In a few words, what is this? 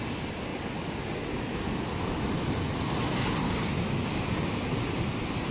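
ocean waves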